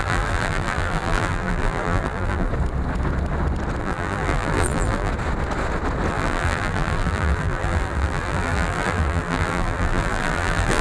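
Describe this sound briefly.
A car driving along a road: a steady low rumble of engine and tyre noise.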